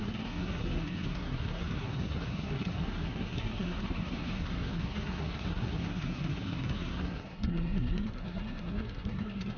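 Tohatsu 5 hp four-stroke outboard motor running steadily under way, a low, fast-pulsing drone with hissing water and wind noise over it. About three-quarters of the way through the sound dips briefly and the high hiss falls away.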